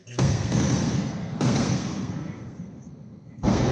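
Aerial fireworks shells bursting overhead: a loud bang just after the start, a second about a second later and a third near the end, each trailing off as it fades.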